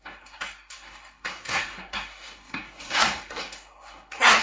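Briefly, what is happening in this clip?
Kitchen handling sounds as margarine is taken from a plastic tub and scooped into a stainless-steel mixing bowl: scattered scrapes and clicks with a few dull knocks.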